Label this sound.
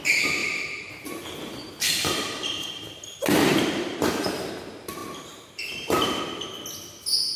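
badminton racket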